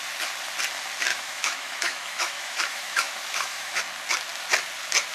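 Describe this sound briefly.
Tofu, shredded carrot and cavolo nero sizzling in oil in a frying pan as they are stir-fried.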